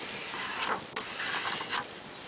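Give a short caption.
Plastic card rubbed over polyester (PET) tape on a glass plate, pressing the tape down: faint scraping swishes broken by a few sharp light clicks.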